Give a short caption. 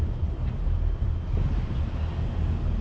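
A 2005 Monterey 302 cruiser under way: a steady low engine rumble under a loud rush of wind on the microphone.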